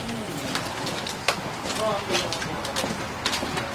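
Footsteps clicking irregularly on a concrete walkway as two people walk, with a few brief low voice-like sounds in the background.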